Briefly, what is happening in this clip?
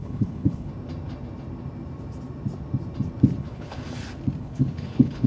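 Marker writing on a whiteboard: irregular soft taps of the felt tip against the board as letters are formed.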